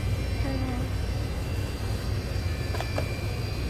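Steady low mechanical hum of a grocery store's background, with a faint high-pitched whine over it. A light click about three seconds in as a cardboard box of instant coffee is lifted off the shelf.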